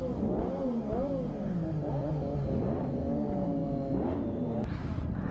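Several motorcycle engines revving, quick throttle blips rising and falling in pitch and overlapping one another. About four and a half seconds in, the sound changes abruptly to a steadier low engine rumble.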